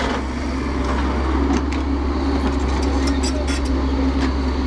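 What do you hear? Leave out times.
L&T-Komatsu crawler excavator's diesel engine running steadily as the machine swings and works, with a couple of sharp knocks.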